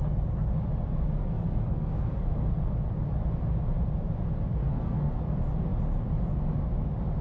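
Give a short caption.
Scania P410 truck driving at a steady speed: a constant low diesel engine drone with road and tyre noise. It is heard from inside the cab.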